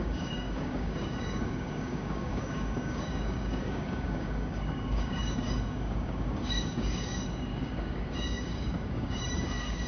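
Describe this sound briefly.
Great Western Railway Intercity Express Train moving slowly around the curved platform track, its wheels squealing on the rails in high, on-and-off tones over a steady rumble. Scattered clicks come from the wheels.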